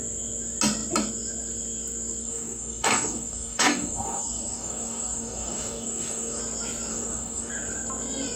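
A steady high-pitched insect trill, with four sharp knocks: two close together about half a second in, and two more around two and a half and three and a half seconds in.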